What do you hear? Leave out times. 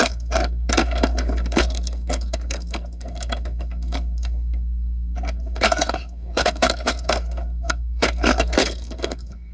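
Toy foam-dart crossbow blaster being handled: repeated sharp plastic clicks and rattles as it is primed, fired and reloaded with its magazine.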